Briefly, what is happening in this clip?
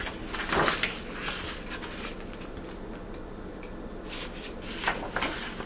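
Pages of a hardcover picture book being turned and handled: a few soft paper rustles and light taps, over a faint steady hum.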